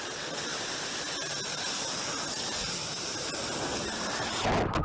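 Rushing water hissing loudly around a rider sliding down a water slide, with spray hitting the microphone. Near the end there is a low splash, and then the hiss drops away suddenly.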